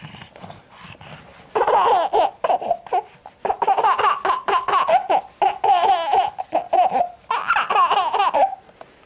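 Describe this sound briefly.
A six-month-old baby laughing in several high-pitched fits of giggles and squeals.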